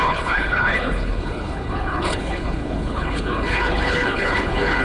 köln, bismarckstr., karneval - nubbel burning
burning of the nubbel, a poor scapegoat resonsible for all hidden and forbidden pleasures during carnival time.
(tech note: olympus ls5, okm2 binaural)